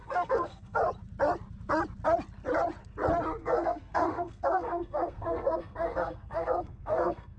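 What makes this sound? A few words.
dog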